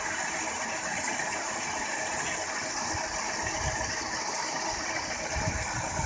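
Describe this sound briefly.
Paddle aerator (model HX-1.5, 1.5 kW electric motor) running in a river, its four paddle wheels churning and splashing the water steadily, with a steady motor hum underneath.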